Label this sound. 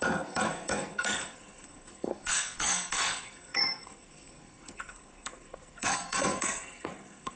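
hammer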